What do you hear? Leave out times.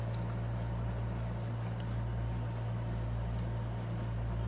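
Window air conditioner running with a steady low hum, with a few faint clicks over it.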